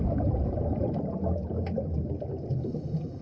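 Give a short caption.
Scuba diving heard underwater: a dense low bubbling from exhaled air.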